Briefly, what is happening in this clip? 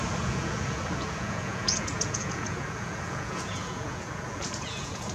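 Outdoor ambience: a steady low rumble.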